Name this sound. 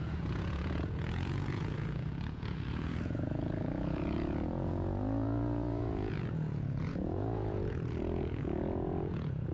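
dirt bike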